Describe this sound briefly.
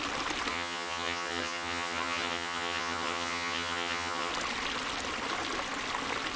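Niagara Falls rushing steadily, the river's rapids pouring over the brink in an even, unbroken roar of water.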